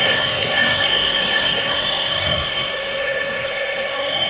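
Ryobi HP brushless hammer drill, in drill mode on speed one, boring a 1.5-inch speed bore bit into a wooden timber: a steady motor whine under load. There is a brief low thud about two and a half seconds in.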